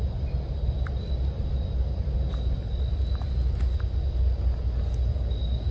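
Low rumble of a handheld camera being carried and moved, with a faint steady high-pitched insect-like tone running underneath and a few faint short chirps.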